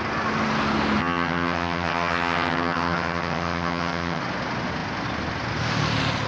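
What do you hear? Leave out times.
Steady road traffic noise from a busy highway.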